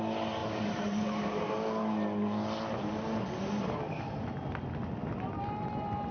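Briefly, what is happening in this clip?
Syrena Meluzyna R Proto rally car spinning donuts.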